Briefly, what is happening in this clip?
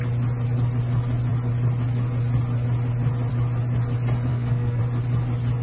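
Washing machine running with a steady low hum.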